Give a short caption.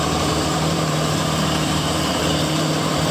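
Kubota rice combine harvester running: a steady diesel engine drone under the dense mechanical noise of its threshing and grain-handling machinery.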